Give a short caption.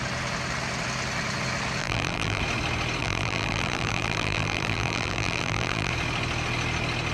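Allis-Chalmers 8070 tractor's six-cylinder diesel engine running loud and steady at a constant speed.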